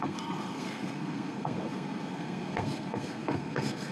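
Chalk tapping and scratching on a chalkboard as numerals and dots are written: a handful of sharp taps, most of them in the last second and a half.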